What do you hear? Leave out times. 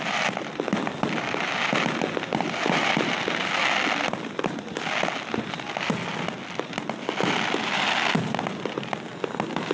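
Fireworks crackling and popping: a dense, unbroken run of sharp reports with louder bangs throughout.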